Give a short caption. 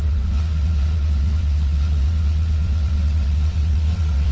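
1971 Dodge Demon's 318 V8 engine running steadily on half choke as it warms up after a cold start.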